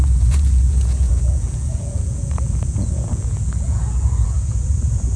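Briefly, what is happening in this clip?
European rabbit chewing greens.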